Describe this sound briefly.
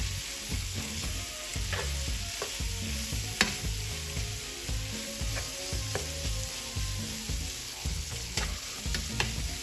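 Raw shrimp sizzling and frying in a hot pan of olive oil, butter, garlic and bell peppers while being stirred.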